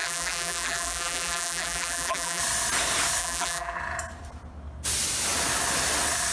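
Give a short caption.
Airbrush spraying in long, hissing passes with several short breaks as the trigger is let off and pressed again. This is the angled white highlight coat sprayed from above over black primer (pre-shading).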